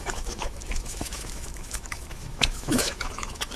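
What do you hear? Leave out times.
A person chewing and biting cooked shellfish, with the shells crackling as they are peeled apart; many short, irregular crunches.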